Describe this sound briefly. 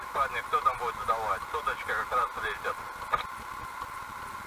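Thin, radio-filtered voices talking in bursts over a CB radio in the car, with pauses between the exchanges.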